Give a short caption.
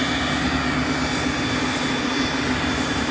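Cessna Citation Ultra's twin Pratt & Whitney JT15D turbofans running at taxi power: a steady high turbine whine over a rush of exhaust.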